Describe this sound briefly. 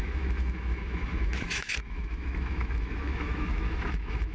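ATV engine running as the quad rides a gravel trail, its pitch rising and falling with the throttle, over a heavy steady low rumble.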